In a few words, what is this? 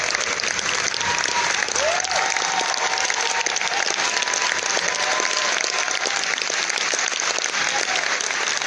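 audience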